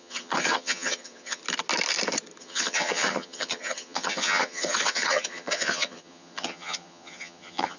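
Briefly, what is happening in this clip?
Clear plastic storage containers with push-button lids being handled and unpacked: many sharp plastic clicks and clacks as boxes and lids knock and snap, with stretches of rustling packaging in between.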